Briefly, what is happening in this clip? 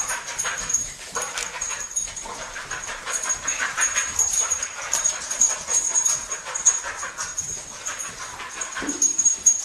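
An English springer spaniel cadaver dog making small whimpering and panting sounds, amid faint scuffles and rustling.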